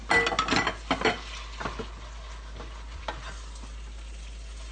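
A utensil scraping and clacking against a deep frying pan as noodles and vegetables are stirred, with a flurry of sharp knocks in the first second or so. After that a faint steady sizzle from the pan, with an odd tap.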